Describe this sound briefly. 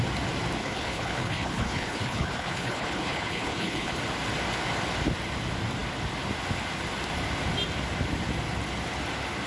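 Heavy rain pouring down steadily onto a flooded street.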